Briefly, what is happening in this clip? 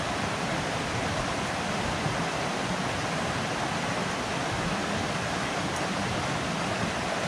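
Steady rush of flowing river water.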